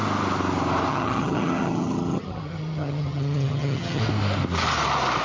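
Two historic Škoda saloon rally cars taking a bend one after the other. The first car's engine note is falling as it slows and cuts off abruptly about two seconds in. Then the second car's engine falls in pitch as it brakes into the corner, and near the end its tyres scrabble on loose gravel.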